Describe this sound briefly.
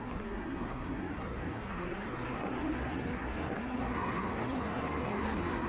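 Street traffic.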